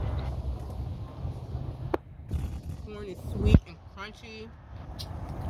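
Low steady rumble of outdoor traffic noise, with a sharp click about two seconds in and a heavier thump a little before four seconds in, the loudest sound, amid a few short murmured vocal sounds.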